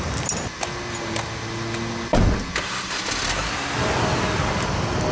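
A car door slams shut with one loud thud near the middle. Afterwards the car's engine runs.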